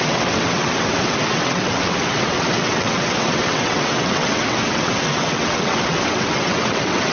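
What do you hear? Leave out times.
Loud, steady rushing of a large river rapid: whitewater breaking and churning close by, an even roar with no pauses.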